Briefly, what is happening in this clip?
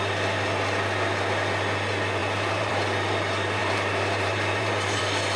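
Wood lathe running with a steady low hum while a pointed turning tool is pressed into the spinning wooden cylinder in short cuts, scraping as it cuts thin ring grooves.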